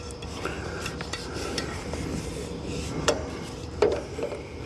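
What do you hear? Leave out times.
Metal clinks, taps and rubbing from hand work at the carburetor of a Wheel Horse garden tractor's Kohler engine.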